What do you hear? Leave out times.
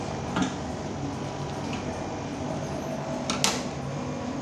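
Steady room hum with a few sharp knocks and rustles from papers and objects being handled on a table.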